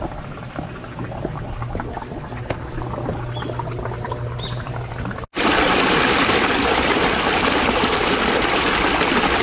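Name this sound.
water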